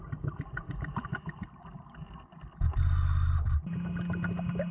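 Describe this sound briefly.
Underwater: stones and gravel clicking and scraping as a gloved hand digs into the gravel lake bottom.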